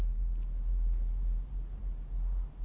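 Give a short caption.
Wind buffeting a GoPro Hero5's microphone on a moving chairlift: a loud low rumble that swells and dips unevenly.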